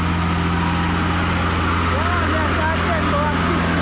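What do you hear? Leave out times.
Diesel dump truck engine running at a steady pitch as the truck drives slowly past.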